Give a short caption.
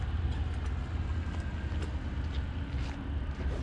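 Steady low rumble of road traffic on a nearby highway bridge, with a few faint clicks over it.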